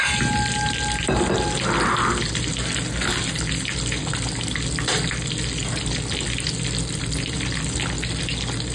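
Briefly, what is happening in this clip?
Fried chicken sizzling in hot oil, a steady crackling hiss with scattered pops.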